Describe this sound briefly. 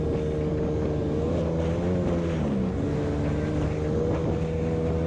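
ATV engine running steadily under throttle, heard from the rider's seat, its note dipping briefly and climbing back up several times as the throttle is eased and reapplied.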